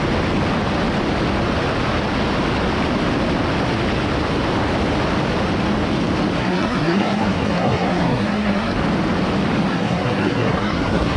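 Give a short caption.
Kawasaki Z750 motorcycle running at road speed, its inline-four engine droning steadily under heavy wind rush on the microphone.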